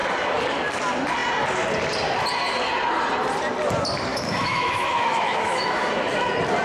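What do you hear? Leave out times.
Basketball bouncing on a hardwood gym court, with people's voices echoing through the large gym.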